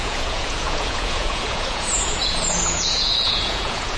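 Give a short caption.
Birds chirping and calling in short bursts, on and off, over a steady outdoor hiss.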